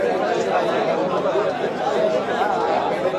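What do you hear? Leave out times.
The hubbub of a yeshiva study hall (beit midrash): many men studying Torah aloud at once, a steady din of overlapping voices in which no single voice stands out.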